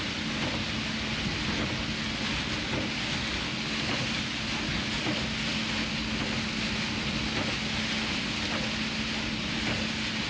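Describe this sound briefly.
A vehicle driving through rain: a steady engine hum under a constant hiss of rain and tyres on the wet road.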